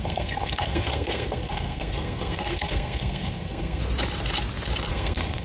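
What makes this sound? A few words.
rustling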